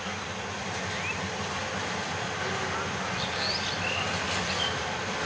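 Diesel-electric locomotive approaching, its engine a low steady rumble growing slowly louder. Birds chirp a few times over it, against a steady high insect buzz.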